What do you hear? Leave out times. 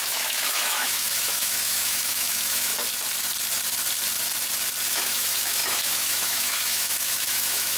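Tofu cubes frying in oil in a nonstick pan, a steady sizzle as they caramelise and form a crust, with a few light clicks of a plastic spatula stirring in the wok.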